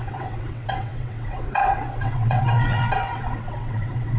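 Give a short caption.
Scattered light clicks and clinks at a desk, about eight in all, over a steady low hum.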